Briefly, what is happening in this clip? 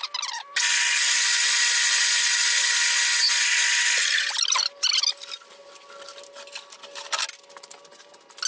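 Grizzly G4003G gunsmith's metal lathe running while the cutting tool turns down metal bar stock: a steady machine whine with a high hiss.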